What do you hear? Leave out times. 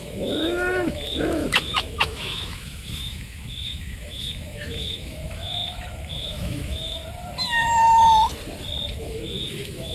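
Cats meowing.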